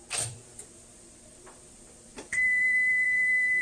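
A sharp click as a transport control on a Sony TC-765 reel-to-reel deck is pressed. About two seconds in, a steady, pure test tone starts from a Magnetic Reference Laboratory calibration tape. It is the reference tone used to check and set the deck's tape speed.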